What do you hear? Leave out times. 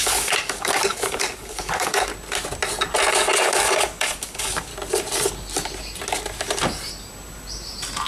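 Irregular plastic clicks, taps and scraping from an EUROE electric grass trimmer's plastic motor housing as its shell halves are fitted over the motor and pressed together by hand.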